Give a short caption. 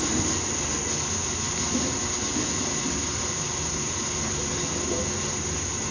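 Underwater treadmill running: a steady, unbroken high-pitched whine over a low mechanical hum.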